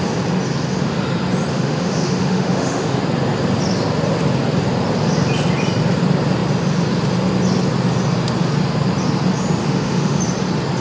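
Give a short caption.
Outdoor forest ambience.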